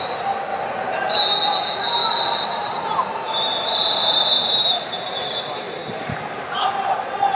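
Echoing ambience of a busy wrestling gym: many voices of coaches and spectators, with shrill steady whistle blasts several times, each about a second long.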